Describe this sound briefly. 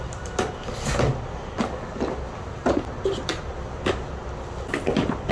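Hard plastic toys knocking and clattering as they are handled and packed into a toy wagon.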